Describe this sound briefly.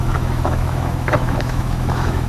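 Hands and a small hand tool scraping and crunching through dry soil and loose stones, with scattered clicks of gravel.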